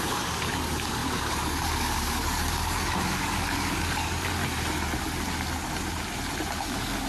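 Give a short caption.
Heavy multi-axle lorry's diesel engine running at crawling speed, a steady low rumble under an even hiss.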